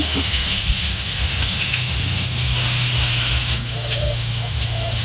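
Steady background hiss with a low hum underneath.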